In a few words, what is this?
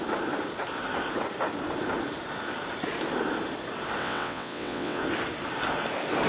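skis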